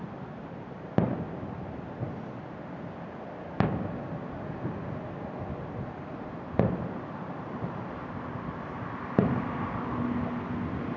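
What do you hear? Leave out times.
Aerial firework shells bursting.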